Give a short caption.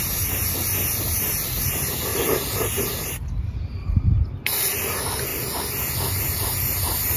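Aerosol spray-paint can hissing steadily as paint is sprayed.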